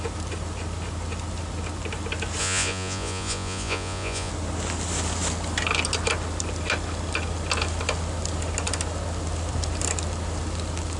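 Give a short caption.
Scattered small clicks and metallic taps of pliers working on a snowblower engine's fuel line and tank fitting.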